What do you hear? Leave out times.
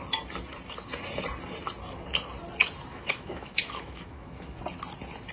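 Close-miked eating: wooden chopsticks clicking against a ceramic bowl, with chewing of braised chicken feet and rice. Sharp clicks run throughout.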